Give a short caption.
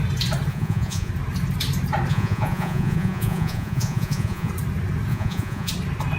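Crochet hook working yarn: faint, irregular little clicks and rustles over a steady low hum.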